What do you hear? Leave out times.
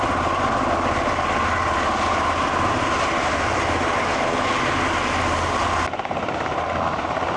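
Sikorsky S-92 helicopters running at close range: a steady turbine whine over the noise of the rotors.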